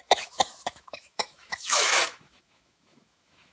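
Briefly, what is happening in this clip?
Handling noise from a phone clipped to a baseball cap's brim as fingers adjust it: a quick run of clicks and knocks against the phone.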